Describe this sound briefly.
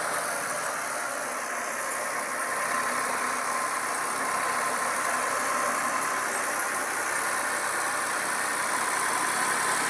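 Farm tractor's diesel engine running steadily, slowly growing louder as the tractor drives up close.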